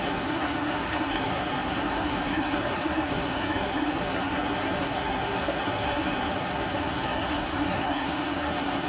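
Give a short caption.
An engine running steadily at a constant speed.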